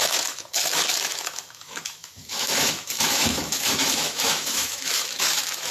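Plastic wrapping crinkling and rustling as plastic-wrapped spools of cord are handled, with one sharp click about five seconds in.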